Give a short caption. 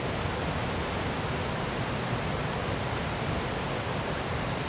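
River water rushing steadily, an even roar with no change through the whole stretch.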